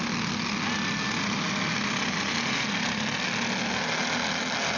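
A pack of racing go-kart engines running together in a steady, loud drone.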